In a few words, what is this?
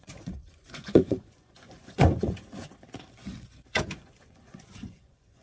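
firewood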